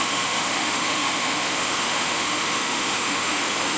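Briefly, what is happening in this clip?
Band sawmill running steadily, its band blade cutting along a teak log, with a high machine whine over a hiss; the sound shifts abruptly a few times.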